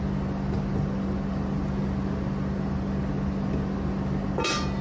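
Steady low hum, then about four and a half seconds in a single metallic clank as a stainless steel lid is set down on a cooking pan.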